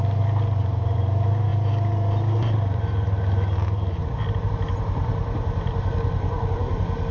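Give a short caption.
UTV engine running under load while climbing rock ledges.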